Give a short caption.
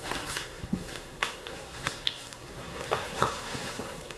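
Cloth rustling and scattered light knocks as fabric items are handled close to the microphone.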